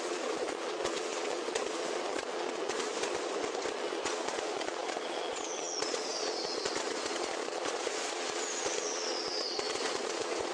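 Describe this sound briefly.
Fireworks going off: a dense, continuous crackle of many rapid pops and bangs.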